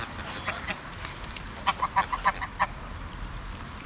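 Greylag geese calling, with a quick run of about seven short honks a little under two seconds in, over a low steady rumble.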